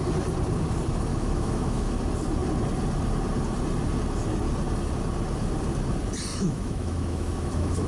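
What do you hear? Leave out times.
Interior noise of a moving PAZ-32054 bus: engine running with cabin rattle and road noise, the engine's low hum shifting in pitch a few times.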